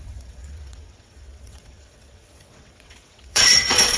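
A thrown disc golf disc strikes the chains of a metal disc golf basket near the end, a sudden loud clash followed by ringing, jingling chains.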